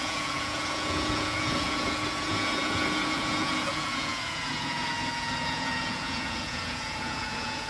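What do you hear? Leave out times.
Electric food processor grating squash pushed down its feed chute: a steady motor whine whose pitch sags and recovers as pieces are pressed against the grating disc, with a couple of short knocks.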